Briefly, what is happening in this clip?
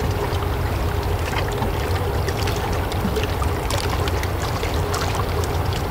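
Coast guard patrol ship's engines passing close by: a steady low rumble with a humming tone over it, and faint ticking water sounds.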